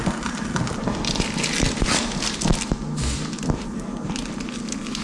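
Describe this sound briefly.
Barbecue grill fire crackling in a low steady haze.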